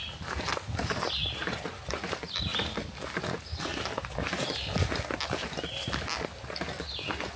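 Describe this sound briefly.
Footsteps of hikers walking steadily on a dry, leaf-littered forest trail, with the sharp ticks of trekking pole tips striking the ground in rhythm with the stride.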